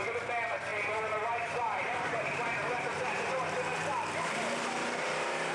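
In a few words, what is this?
race car engine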